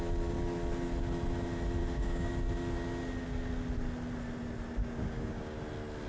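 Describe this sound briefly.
Polini-tuned small two-stroke engine running under way.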